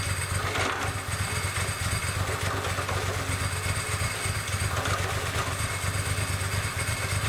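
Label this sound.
motorcycle engine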